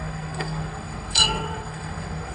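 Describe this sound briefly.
Metal clinks as the oily end covers of a cooler motor are handled and wiped with a rag.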